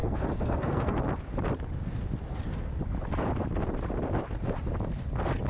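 Wind buffeting a helmet-mounted camera's microphone as a mountain bike descends a dirt trail at speed, under a steady rush of tyre noise on gravel with irregular knocks and rattles from the bike over the rough surface.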